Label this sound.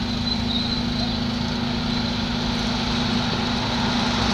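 street traffic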